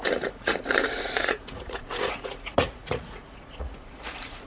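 A sip through a plastic straw, then paper burger wrappers rustling and crinkling as they are handled on the table, with a few light knocks.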